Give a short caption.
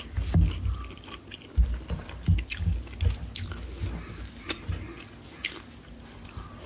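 Close-miked eating sounds: chewing and crunching mouthfuls of chicken biriyani eaten by hand, with many irregular sharp mouth clicks and a few louder bites.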